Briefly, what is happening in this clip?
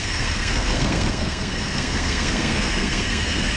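Wind buffeting the microphone and mountain-bike tyres rolling over a dirt trail, with small rattles and knocks from the bike over the bumps.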